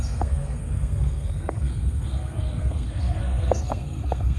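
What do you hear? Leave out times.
Garden ambience: a low rumble on the microphone, with short bird chirps now and then and a faint thin high whine.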